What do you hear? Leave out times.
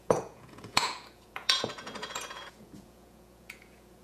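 A metal spoon clinking and scraping against glass jars as tomato paste is spooned from a small jar into quart mason jars.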